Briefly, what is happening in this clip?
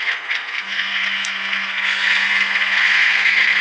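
Model diesel locomotive running slowly along the layout track.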